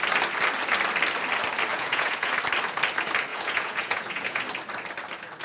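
A large audience applauding, many hands clapping together, dying away over the last couple of seconds.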